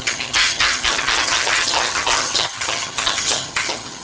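A small audience applauding, many hands clapping at once; the clapping starts just after the beginning and dies away near the end.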